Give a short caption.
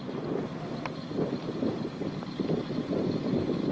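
Range Rover engine running in deep snow, steady and slowly growing louder.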